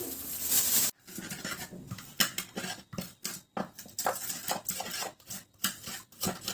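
Pestle crushing shallots and garlic in an earthenware mortar (cobek), a quick run of short knocks and scrapes at about three a second. It opens with about a second of even hiss that cuts off abruptly.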